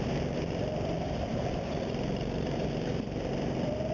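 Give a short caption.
Go-kart engine running close up, heard from the driver's seat, its pitch rising and falling over and over as the throttle is lifted and opened again through the corners.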